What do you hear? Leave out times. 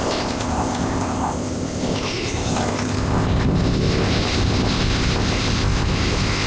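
Briggs & Stratton LO206 four-stroke single-cylinder kart engines running as the karts pass, heard from trackside.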